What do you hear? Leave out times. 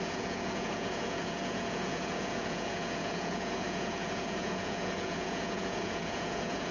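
Steady electric hum with a faint constant whine from the VMI Trilab 50-litre mixer homogenizer's electric cover lift as it raises the vessel cover.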